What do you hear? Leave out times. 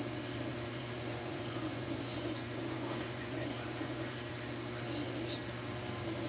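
Crickets chirping in a continuous high trill, over a low steady hum.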